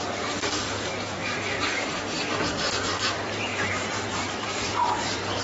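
Oil pastel scratching and rubbing on paper in short repeated strokes, faint. A single short squeak about four and a half seconds in is the loudest moment.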